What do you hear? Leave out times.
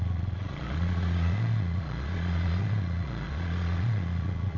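Honda Eterno scooter's four-stroke engine running after a short silence.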